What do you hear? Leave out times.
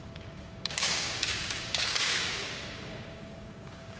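Bamboo shinai striking and clashing in a kendo bout.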